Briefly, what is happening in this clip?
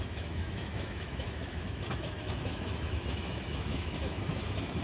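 LMS Jubilee Class three-cylinder 4-6-0 steam locomotive 45596 Bahamas and its coaches running into a station platform: a steady rumble that grows louder.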